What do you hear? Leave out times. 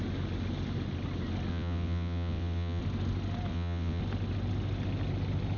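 Small internal-combustion engine of a 10¼-inch gauge miniature railway locomotive running steadily.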